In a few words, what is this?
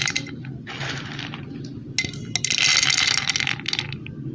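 chickpeas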